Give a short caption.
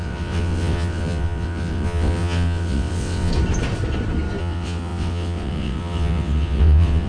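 Heuliez GX337 E battery-electric bus heard from inside the cabin: a low road rumble with a faint electric-drive whine that slowly drops in pitch.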